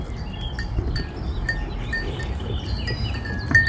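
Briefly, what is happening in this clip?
Small metal collar bells on goats clinking and ringing irregularly as the animals move about.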